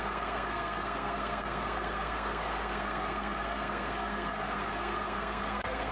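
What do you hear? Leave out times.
Truck-mounted core drilling rig's engine running steadily.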